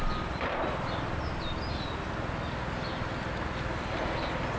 Mühltal, Boppard, Deutschland - Bauarbeiten bei Boppard am Rhein - Traumschleife Elfenlay
Bauarbeiten an der Bahnstrecke.
Boppard, Germany